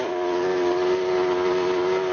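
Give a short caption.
Dirt bike engine heard from on board while riding, revving up and down over and over as the throttle opens and closes.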